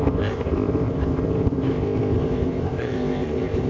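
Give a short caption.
Yamaha MT-09's three-cylinder engine running at low revs.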